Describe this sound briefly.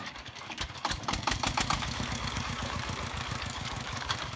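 Single-cylinder diesel engine of a công nông two-axle farm tractor running while it hauls a load of logs: a steady, fast, even chugging of firing strokes.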